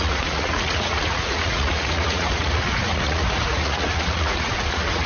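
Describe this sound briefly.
Steady rain falling, a dense even hiss of countless small drop ticks, with a steady low rumble underneath.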